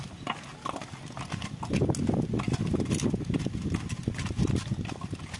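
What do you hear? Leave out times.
Hands mixing raw chicken feet with spice powder and oil in a steel bowl, giving irregular wet handling clicks.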